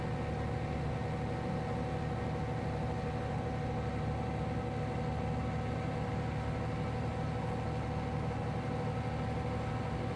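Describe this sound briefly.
Mercedes-Benz O 405 G articulated bus's six-cylinder diesel engine idling steadily, with a constant whine over the engine sound.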